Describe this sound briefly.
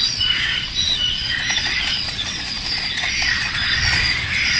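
A large flock of young coturnix quail chirping, a dense, continuous chorus of many overlapping high calls.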